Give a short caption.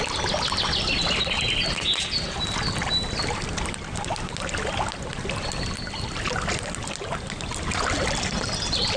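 Campfire crackling with frequent sharp pops over the steady rush of river water.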